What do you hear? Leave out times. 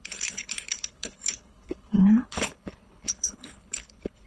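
Seashells clicking and clacking against one another as they are picked up, set down and shifted by hand on a fabric-covered board: scattered light clicks.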